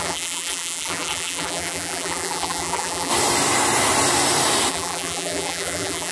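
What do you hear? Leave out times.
A vacuum cleaner running steadily, its hose nozzle hissing as it sucks dirt off a vacuum brush roll's end cap and the machine's base. The air noise changes several times as the nozzle is moved over and against the parts.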